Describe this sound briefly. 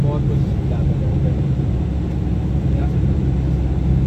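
A steady low mechanical drone with a constant hum in it.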